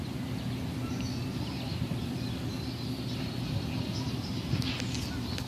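Outdoor yard ambience with a steady low rumble and faint, scattered bird chirps. A few sharp clicks come near the end.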